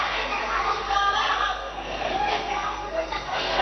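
Several people talking at once, their voices overlapping in a continuous chatter.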